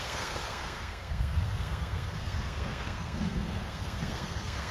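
Strong storm wind buffeting the microphone over a steady hiss of wind and surf. The low buffeting gets stronger about a second in.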